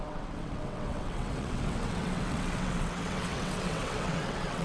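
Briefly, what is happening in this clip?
Sport motorcycle engines on a winding road.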